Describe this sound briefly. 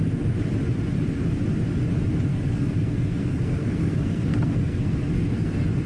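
Boeing 777-200ER cabin noise on approach: a steady low rumble of engines and airflow, heard from a window seat over the wing.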